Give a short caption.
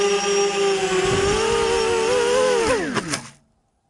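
A camera drone's electric motors and propellers whine steadily in flight.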